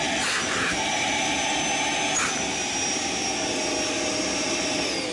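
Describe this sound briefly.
Scheppach HD2P 1250 W wet-and-dry vacuum cleaner running steadily with a crevice nozzle on its hose.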